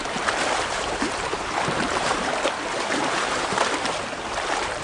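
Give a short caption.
Small waves lapping and splashing against shoreline rocks: steady gurgling, dotted with many small splashes.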